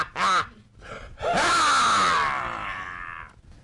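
A couple of short laughs, then a long, drawn-out vocal cry from a man that falls in pitch and sounds strained and breathy, lasting about two seconds.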